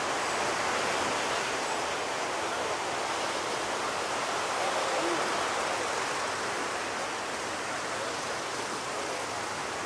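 Ocean surf breaking, a steady, even rush of whitewater with no single distinct crash standing out.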